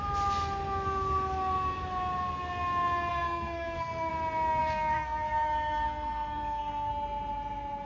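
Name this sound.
siren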